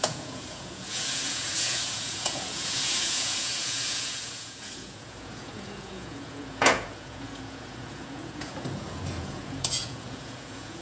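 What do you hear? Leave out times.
Soy-marinated chicken pieces sizzling loudly in hot oil in a wok as they are tipped in and stirred with a metal spoon, with the spoon clinking against the pan now and then.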